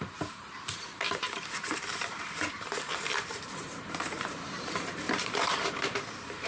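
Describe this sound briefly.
Cardboard and plastic packaging being handled: a smartphone box's white cardboard insert lifted out and wrapped accessories unpacked, giving scattered small clicks, taps and crinkles.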